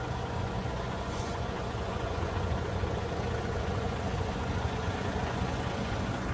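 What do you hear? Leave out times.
Kia Parkway coach's 410 PS Powertec diesel engine idling steadily, with a few sharp clicks over it.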